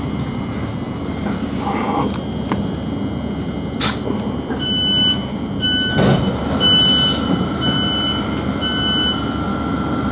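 Thameslink Class 700 electric train standing at a platform with a steady low rumble. About halfway through, a run of five evenly spaced door beeps starts, about one a second. Just after the second beep there is a sharp thud and a short hiss of air as the doors open.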